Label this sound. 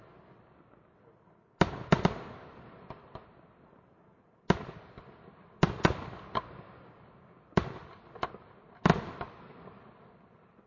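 fireworks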